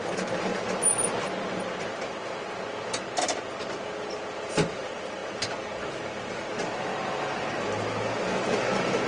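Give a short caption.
Kubota MZ755 tractor engine and drivetrain running while driving, heard from inside the cab.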